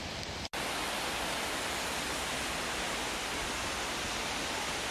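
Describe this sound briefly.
Steady rushing of the Ebro in flood, its fast brown water pouring past the bridge piers.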